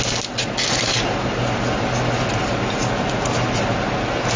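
A few light clicks and scrapes of a spatula working in the stainless steel liner of an Instant Pot full of beans and water in the first second or so, then only a low steady hum.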